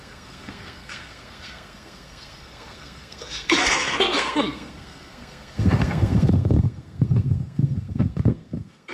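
Microphone handling noise: a loud rustle about three and a half seconds in, then a run of heavy thumps and rumbles over about three seconds as a microphone is knocked and shifted.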